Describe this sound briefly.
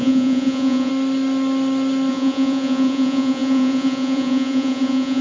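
Brother Speedio S700X1 CNC mill's spindle turning at 16,000 rpm, a steady hum with a stack of overtones over the hiss of coolant spray, as a 3/16 in two-flute carbide corner-rounding end mill cuts.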